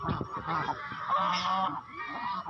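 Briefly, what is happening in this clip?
Domestic geese honking.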